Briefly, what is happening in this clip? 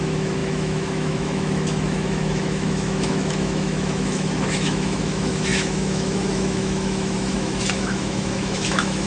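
Steady low hum of kitchen equipment, with a few sharp clicks and knocks of utensils against pans and containers.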